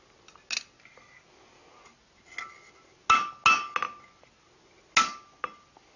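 Hand hammer striking a red-hot half-inch steel bar on an anvil: about eight irregularly spaced blows of varying force, each followed by a short metallic ring, the heaviest a little past the middle. Light finishing blows dressing the forged round shank of a gate-hinge pintle.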